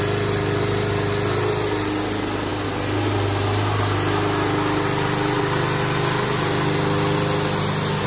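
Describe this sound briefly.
Briggs & Stratton 300E Series 125 cc single-cylinder engine on a walk-behind lawn mower running steadily while being pushed through grass, its note shifting slightly now and then. The engine was recently started and is still warming up.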